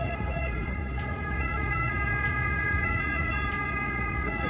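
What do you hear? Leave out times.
Emergency vehicle siren sounding loudly, its pitch stepping up and down, over a low street rumble.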